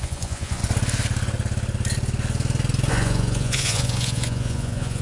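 A small motor running with a low, rapid throb that grows louder and steadier about half a second in, with a few sharp clicks over it.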